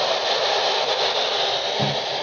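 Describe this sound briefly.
Uniden CB transceiver scanning the channels, its speaker giving a steady static hiss from empty channels.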